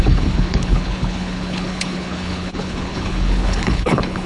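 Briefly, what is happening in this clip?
Steady hum of a small electric motor driving the kayak along, with low wind rumble on the microphone and scattered clicks.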